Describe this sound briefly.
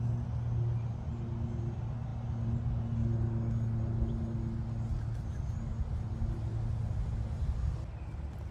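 Outdoor ambience.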